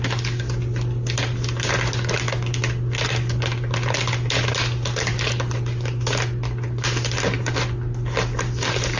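Crinkly packaging being handled in the hands, giving a dense run of irregular crackles, over a steady low hum.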